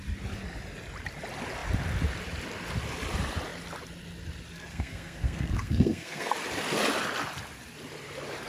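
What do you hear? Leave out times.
Small waves washing up on a sandy shore, the rush swelling and fading several times, with wind gusting on the microphone.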